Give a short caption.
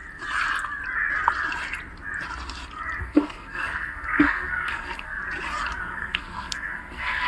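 Wet squelching and clicking of hands kneading cauliflower florets in thick cornflour and chilli batter in a clay pot, as short irregular clicks throughout. Behind it, a continuous chorus of bird calls.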